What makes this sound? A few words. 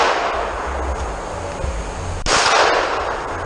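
pistol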